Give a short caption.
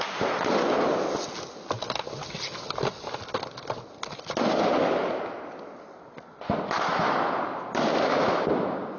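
Gunfire in a firefight: many rifle shots in quick clusters and bursts throughout, each cluster trailing off in an echo.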